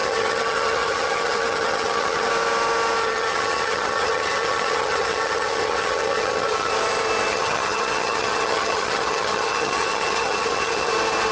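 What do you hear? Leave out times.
Countertop electric blender grinding a wet masala paste of onion, green chilli, ginger, garlic and yogurt: after a couple of knocks as the jar is closed.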